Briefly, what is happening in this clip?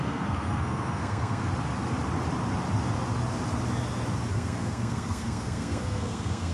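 Road traffic passing on the adjacent main road.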